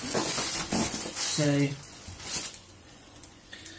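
Plastic-wrapped tent being handled in a cardboard box: plastic rustling in irregular bursts for the first two and a half seconds, with a brief vocal sound in the middle, then near quiet.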